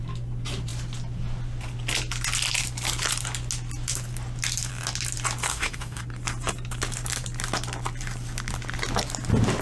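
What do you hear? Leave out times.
Trading-card pack wrappers being torn open and crinkled by hand, in irregular bursts of rustling with sharp clicks, over a steady low hum.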